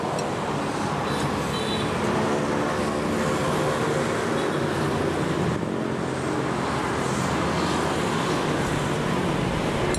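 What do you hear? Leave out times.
Steady road traffic noise, with vehicle engines passing close by.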